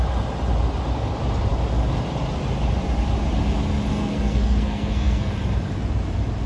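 A semi-truck pulling a trailer-mounted fairground ride drives past, its diesel engine running with a steady low rumble and a faint hum that comes through about three and a half seconds in.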